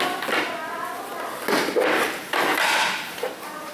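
A run of knocks, clatters and scrapes as small boxes of teaching models are picked up and handled, busiest between about one and a half and three seconds in.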